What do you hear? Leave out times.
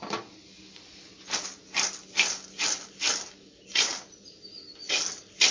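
A slotted metal spoon stirring and tossing dry fried flattened-rice (aval) mixture in a steel pan.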